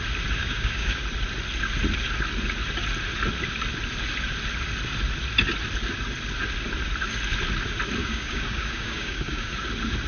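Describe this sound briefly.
Wind buffeting the microphone in a steady low rumble, over the hiss and splash of water rushing along the hull of a small trailer-sailer yacht under sail.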